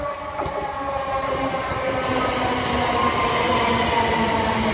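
c2c Class 357 Electrostar electric multiple unit running into the station, its traction motors whining in several steady tones over wheel and rail rumble. It grows louder for the first few seconds as the train comes alongside.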